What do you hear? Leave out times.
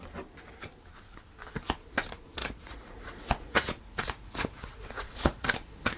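A deck of cards being shuffled by hand.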